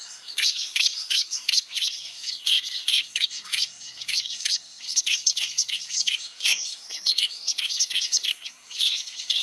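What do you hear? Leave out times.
Prinias (ciblek) calling in rapid, agitated chattering series of sharp high chirps, several birds overlapping, with brief pauses. This is the 'ribut' excited ciblek call used as a lure to draw wild prinias in.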